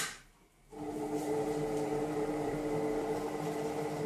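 A sharp click, then under a second later a Monsieur Cuisine Connect food processor's motor starts and runs with a steady hum, its blade mixing batter at speed 2.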